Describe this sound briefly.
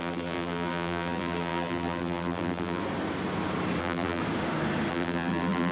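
A vehicle engine running steadily with a low hum.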